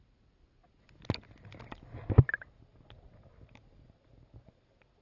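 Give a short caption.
Muffled underwater sound heard through a waterproof camera housing beneath a kayak hull: low water rumble with sharp knocks and clicks.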